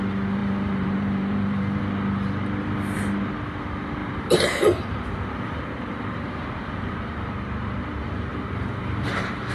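Steady low mechanical hum with a droning tone that drops away about three and a half seconds in, and a short two-part cough about four and a half seconds in.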